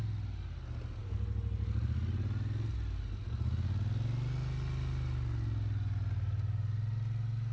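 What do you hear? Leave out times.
Polaris ATV's engine revving up and down again and again as the quad is ridden off-road.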